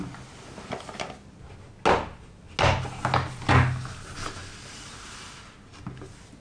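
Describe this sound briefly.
Small black hard plastic case being handled and opened: a run of sharp plastic clicks and knocks as its latches are snapped open and the lid lifted.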